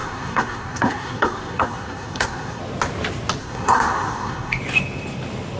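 Table tennis ball bounced repeatedly between points, a sharp light click about every half second, about ten in all, the first few loudest and the rest fainter.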